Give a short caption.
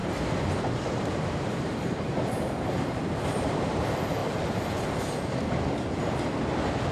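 A freight train of autorack cars passing close by: a loud, steady rumble and rattle of steel wheels on the rails, with a few brief high-pitched squeaks from the wheels.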